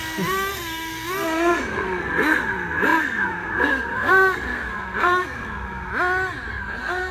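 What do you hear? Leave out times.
Small electric RC car's motor whining.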